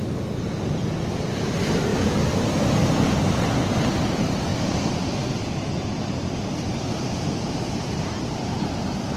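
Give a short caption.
Surf on a sandy beach: waves breaking and their foaming swash running up the sand and draining back.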